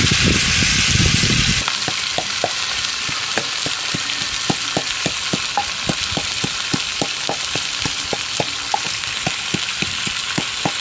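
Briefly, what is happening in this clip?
Wooden pestle pounding in a wooden mortar, crushing chilli and garlic.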